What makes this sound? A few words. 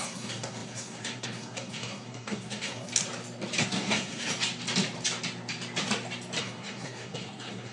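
dog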